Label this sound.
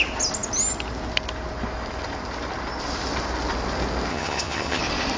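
songbird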